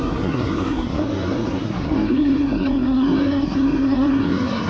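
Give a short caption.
Off-road vehicle engine running at speed across sand dunes, its note swelling and easing with the throttle, with wind rushing over the microphone.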